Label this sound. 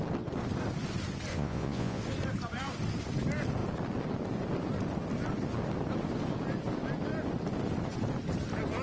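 wind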